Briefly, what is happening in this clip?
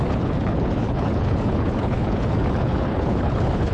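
Biplane's engine and propeller running steadily in flight, heard as a loud, even drone mixed with wind buffeting the tail-mounted camera's microphone in the slipstream.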